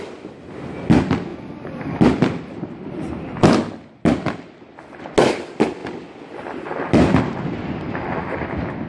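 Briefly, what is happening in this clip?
Evil Clown 12-shot firework cake firing.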